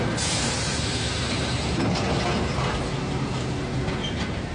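Hino Ranger diesel truck driving off, its engine and body clattering, with a wide hiss setting in about half a second in and a sharp knock about two seconds in.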